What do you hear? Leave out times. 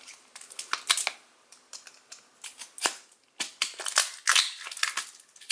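Protective packaging around trading cards being opened by hand: irregular crinkling and crackling rustles.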